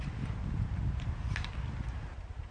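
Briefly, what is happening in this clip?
Wind buffeting the microphone with an uneven low rumble, over a few light clicks and knocks of a camera and tripod being handled.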